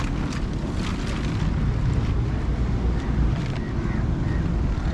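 Wind buffeting the camera microphone, a steady low rumble, with a few brief rustles or knocks near the start and again later.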